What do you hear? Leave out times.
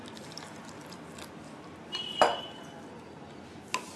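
A steel spoon stirring a thick, wet semolina-and-yogurt batter in a glass bowl, with irregular clinks and scrapes of the spoon against the glass.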